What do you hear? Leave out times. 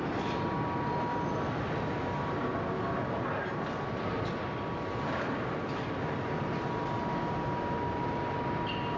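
Loud, steady machinery noise of a foundry charge-feeding system with its rail cart, with a steady high-pitched whine throughout.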